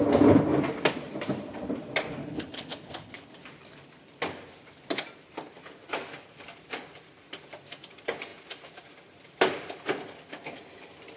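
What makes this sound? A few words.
hailstorm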